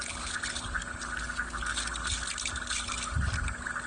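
Nylon fishing net rustling and scratching quickly as it pays out through a hand, towed off by a remote-controlled boat, over a steady high hum. A low wind rumble on the microphone comes in about three seconds in.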